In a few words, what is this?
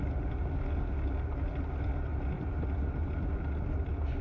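wind noise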